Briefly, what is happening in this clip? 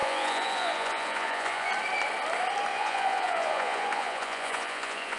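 A large audience applauding, with a few voices whooping and calling out over the clapping.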